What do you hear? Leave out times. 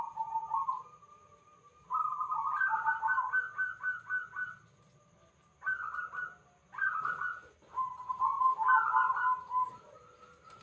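Zebra dove cooing: phrase after phrase of fast, stuttering trilled notes.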